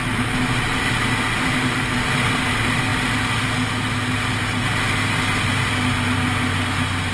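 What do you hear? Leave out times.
Honda CBF600 SA's inline-four engine running at a steady cruise, heard under steady wind and road noise.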